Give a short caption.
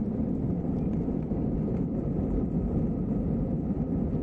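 Airbus A320-214's CFM56 turbofan engines at takeoff thrust, heard from inside the cabin: a steady, loud roar through the takeoff roll and climb-out.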